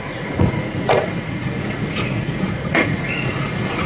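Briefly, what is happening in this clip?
Wooden spatula stirring and tossing chopped mixed vegetables in a pan: soft rustling with about half a dozen sharp knocks of the spatula against the pan.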